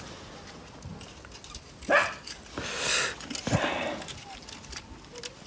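Shiba Inu puppies giving a few short whimpers and yips, about one and a half and three and a half seconds in, with soft rustling, as one puppy is held down for a vaccine injection.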